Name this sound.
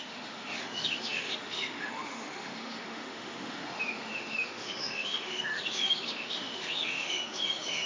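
sparrow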